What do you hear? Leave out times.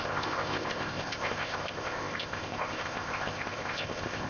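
Pot of budae-jjigae (Korean army stew with ramyeon noodles and sausage) boiling hard: a steady bubbling hiss with scattered small pops and clicks.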